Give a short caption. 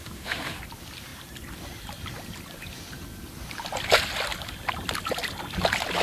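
Water lapping and splashing against a small boat.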